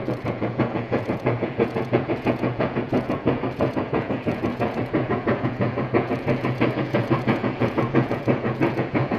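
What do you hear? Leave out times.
Steam locomotive working a passenger train, its exhaust chuffing in a fast, even beat and slowly growing louder as it approaches.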